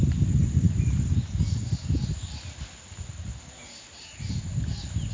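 Insects buzzing in a steady high drone, over a low rumbling noise that is loudest for the first two seconds, fades, and returns near the end.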